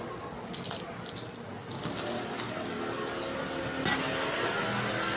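A white plastic rolling pin working a slab of clay under plastic wrap, the wrap crinkling, then one sharp knock about four seconds in as the rolling pin is put down.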